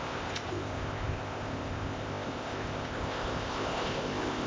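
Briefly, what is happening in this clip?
Rough inlet surf churning and breaking around the pier's pilings, a continuous rushing of whitewater that swells and eases, with gusty wind buffeting the microphone as a low rumble.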